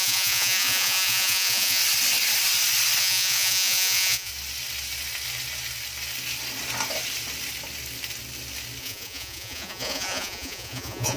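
Bharta sizzling in a kadai while a ladle stirs and mashes it. The sizzle cuts off suddenly about four seconds in, leaving a few light scrapes and knocks of the ladle against the pan as the bharta is scooped out.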